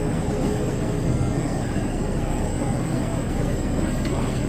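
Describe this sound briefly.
A vehicle driving: a steady low rumble of road and engine noise.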